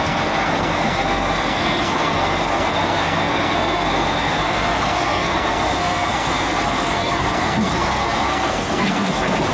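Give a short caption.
Large crawler bulldozer's diesel engine running steadily, its pitch holding nearly constant, as the machine is driven on a lowboy trailer's deck.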